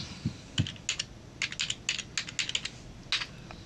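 Computer keyboard and mouse clicking: a dozen or so sharp, uneven clicks, bunched quickly in the middle.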